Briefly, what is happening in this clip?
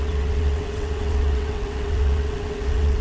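A steady hum at one constant pitch.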